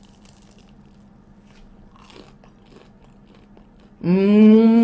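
A bite into a fried, crumb-coated Korean mozzarella hot dog with a soft crunch, then quiet closed-mouth chewing. About four seconds in comes a long, loud 'mmm' hum of enjoyment, rising slightly in pitch.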